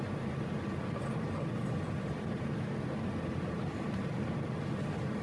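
Steady low hum of room background noise, like a running air handler, with a few faint soft ticks as a paperback is handled.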